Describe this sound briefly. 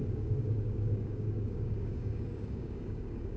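A low, steady rumbling drone of a dark film soundtrack.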